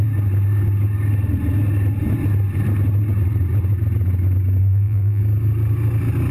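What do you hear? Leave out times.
Motorcycle engine running steadily at road speed, heard from the rider's position.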